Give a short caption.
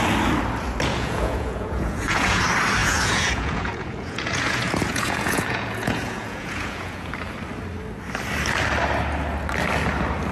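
Hockey skates scraping and carving on the ice, with sharp knocks of sticks hitting pucks and pucks thudding off a goalie's pads, repeated many times.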